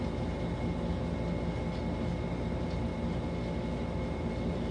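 Steady low background hum with a faint, thin high-pitched tone, unchanging throughout.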